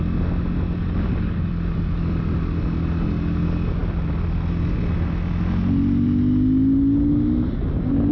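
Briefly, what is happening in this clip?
Motorcycle engine heard on board while riding: a steady drone.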